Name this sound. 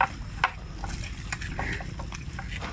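water buffalo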